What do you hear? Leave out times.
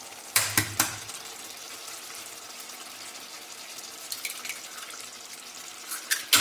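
Menemen of tomatoes, peppers and eggs sizzling in a frying pan on an electric hot plate.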